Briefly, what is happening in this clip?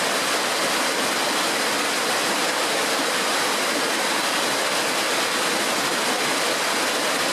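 Shallow mountain stream rushing over a stony riffle: a steady, even water noise that does not change.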